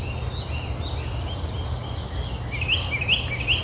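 A songbird chirping: short notes that each sweep sharply upward, one right at the start and then a quick run of four about two and a half seconds in. A steady low rumble of outdoor background noise runs underneath.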